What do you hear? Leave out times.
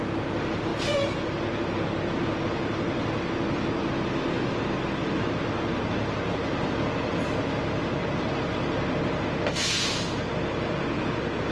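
Cummins L10 inline-six diesel engine of a 1986 International dump truck running steadily, heard from inside the cab.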